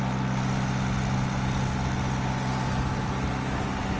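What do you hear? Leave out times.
Heavy diesel engine running steadily at constant speed.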